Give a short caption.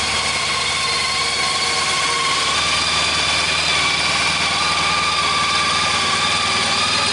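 Honda ST1300's 1261 cc V4 engine idling steadily.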